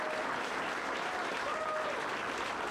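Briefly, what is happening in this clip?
Audience applauding steadily.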